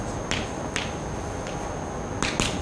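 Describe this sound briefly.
Chalk clicking and tapping against a blackboard while writing.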